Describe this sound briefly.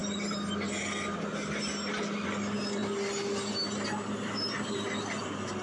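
Caterpillar D8T crawler dozer's diesel engine running steadily under load as its rear ripper tears through rocky ground, with short high squeaks from the steel tracks now and then.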